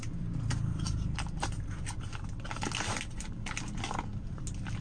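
Cardboard box and plastic bag being handled and opened: an irregular run of scrapes, taps and crinkles, busiest about three seconds in, as a drill chuck in its plastic bag is drawn out of the box.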